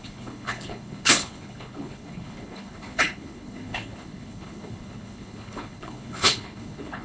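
Wet mouth and eating noises from people eating eba with okra soup by hand: a few short sharp smacks and clicks of lips and chewing, spread unevenly, over a faint steady hum.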